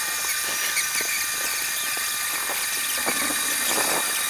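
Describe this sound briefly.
Horizontal metal-cutting bandsaw working through steel channel, heard faintly as a steady high whine with small ticks and squeaks from the blade.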